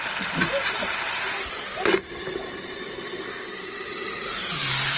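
Vegetables simmering in a pan with a soft bubbling hiss. About two seconds in, a single sharp clank as a metal lid is set on the pan, after which the bubbling is quieter.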